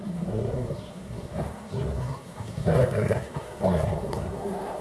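Great Pyrenees dogs growling in rough, repeated bursts as they play-fight, loudest about three seconds in.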